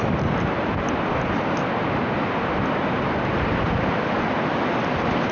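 Wind buffeting the microphone in irregular low gusts, over a steady rush of ocean surf.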